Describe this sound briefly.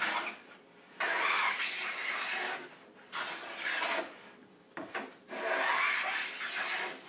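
Lie-Nielsen No. 7 jointer plane taking shavings off the edge of a padauk board.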